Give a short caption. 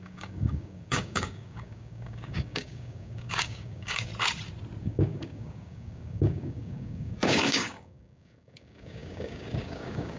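Single gunshots from a competitor's firearm.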